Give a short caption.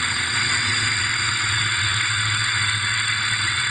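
Quadcopter's electric motors and propellers whining steadily in flight, heard from a camera mounted on the drone itself.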